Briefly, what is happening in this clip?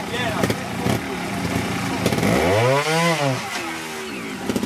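Trials motorcycle engine running through a rocky section, held low and steady between throttle blips.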